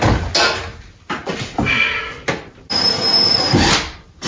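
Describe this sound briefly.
Knocks and scrapes of a stainless steel range hood being lifted and slid down onto its wall anchors.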